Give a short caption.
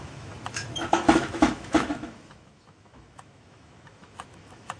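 Metal clicks and scrapes as a twisted copper strip is worked into the copper flue tube of a small model steam boiler with long-nose pliers.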